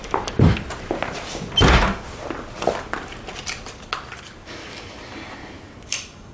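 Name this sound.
lighter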